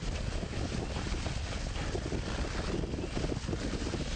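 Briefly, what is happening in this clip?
Wind buffeting the microphone of a camera on a bicycle ridden through snow on knobbly tyres, a loud steady rumble with small knocks from the bumpy ride.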